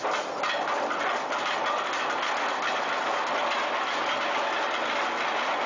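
Anchor chain running out at speed over a container ship's windlass chain wheel and down the hawspipe as the anchor is let go: a loud, steady clatter of heavy steel links.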